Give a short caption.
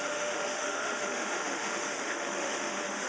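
Fish feed and pet food plant machinery running with a steady mechanical whir and a few constant tones.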